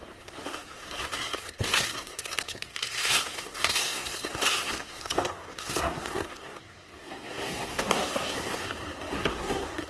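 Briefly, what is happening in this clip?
Large fan-palm leaves rustling and crinkling as they are handled, pushed into place and tied onto a bamboo roof frame.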